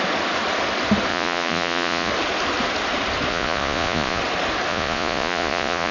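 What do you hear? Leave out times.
A rocky hill stream rushing steadily over stones.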